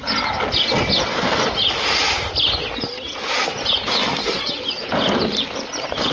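Small birds chirping over and over, with the rustle and scrape of heavy cement sacks being pulled off a pickup's tailgate, loudest about a second before the end.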